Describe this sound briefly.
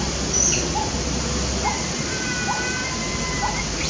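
Birds calling over a steady outdoor hiss.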